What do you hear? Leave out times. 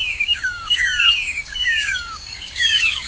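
Many birds chirping together in a dense chorus of short, quick, downward-sliding chirps, with a faint steady high tone underneath.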